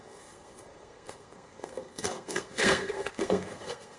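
Cardboard box being opened by hand: near quiet at first, then over about two seconds a run of scraping and rustling as the lid and inner flaps are pulled open, loudest a little past the middle.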